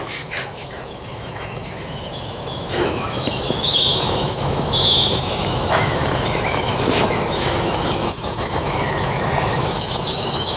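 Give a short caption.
Small birds chirping and singing, many short high calls overlapping.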